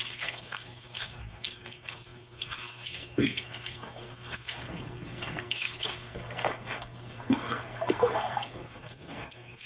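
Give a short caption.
Water poured from a plastic jug splashing over a wet dog during a bath.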